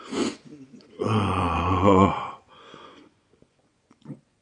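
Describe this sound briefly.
A man breathing hard and wheezing in a string of short, noisy breaths.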